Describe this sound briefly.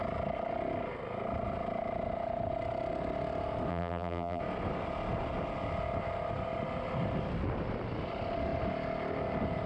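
Yamaha dirt bike engine running on a trail ride. Its note holds a steady pitch that drops out briefly several times, over a continuous rough low rumble.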